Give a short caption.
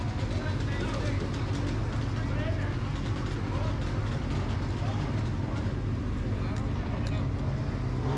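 A crowd of dirt bike and ATV engines running together at idle, a steady low drone.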